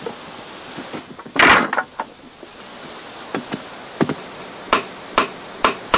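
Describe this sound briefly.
Wooden poles knocking as they are driven into the dirt.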